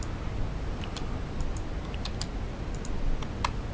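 Irregular clicks of a computer mouse and keyboard, a dozen or so sharp clicks spread unevenly, over a faint low hum.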